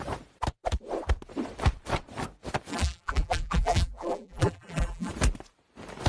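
A rapid, irregular flurry of soft pats, slaps and thumps as a hand and a cat's paws bat at each other, mixed with handling noise on the phone.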